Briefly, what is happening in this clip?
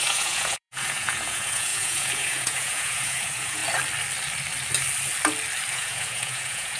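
Stuffed bitter gourds (karela) sizzling as they fry in hot oil in an iron kadai, with the odd scrape and clatter of turning them.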